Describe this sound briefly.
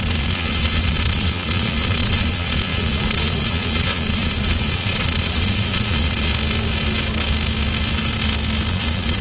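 Robotic arc welding on steel: a steady hiss from the welding arc, unbroken, with a steady low hum underneath.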